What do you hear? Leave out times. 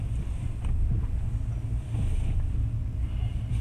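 Steady low rumble of a moving car heard from inside the cabin: road and engine noise, with a few faint ticks.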